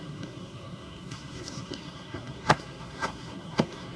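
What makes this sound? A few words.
refrigerator leveling leg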